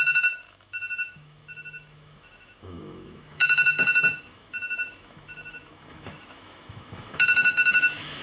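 Smartphone alarm ringing: a fast-pulsing beep pattern comes back about every four seconds, each time followed by fainter, fading repeats, while the phone buzzes briefly against the surface it lies on.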